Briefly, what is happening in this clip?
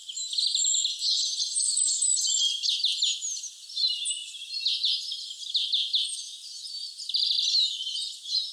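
Several small songbirds calling and singing at once: a continuous, overlapping chorus of high chirps, twitters and fast trills, with nothing low-pitched underneath.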